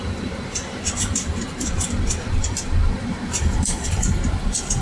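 Irregular light clicks and ticks over a low rumble: handling noise from a small handheld camera.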